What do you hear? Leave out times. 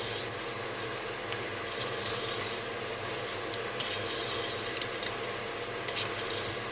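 Wooden spatula stirring sugar-coated hazelnuts in a stainless steel saucepan: the nuts rattle and scrape against the pan in repeated bursts, with a few sharp clicks, over a steady hum.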